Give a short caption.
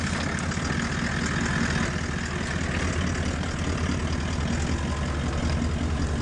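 Toyota LandCruiser 70 Series four-wheel drive's engine running at low revs as it crawls over a rutted dirt track.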